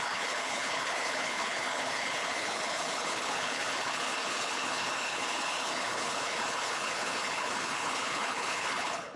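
Handheld hair dryer blowing steadily, with a faint high whine, as it dries wet acrylic paint on a small ceramic piece; it is switched off and winds down near the end.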